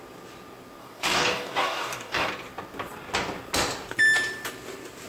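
Metal muffin pans clattering into the oven and the oven door shutting, with a loud clank about a second in and a sharper knock near the end of the clatter. Near the end the LG electric range's control panel beeps as its buttons are pressed.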